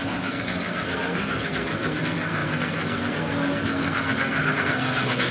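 Model steam locomotive running with simulated steam-engine sound from its onboard sound decoder, a steady hiss.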